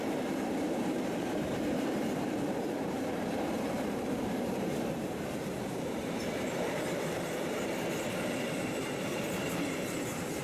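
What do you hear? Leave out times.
Long mixed freight train hauled by an electric locomotive passing close by.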